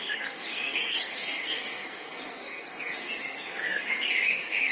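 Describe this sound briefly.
Songbirds chirping and singing together over a steady background hiss.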